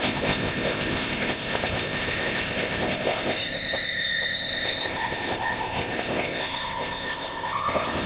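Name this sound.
freight train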